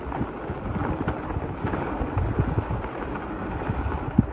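Fat bike riding along a snowy trail: a steady rushing noise of tyres on snow and wind, dotted with small knocks, with one sharper knock about four seconds in.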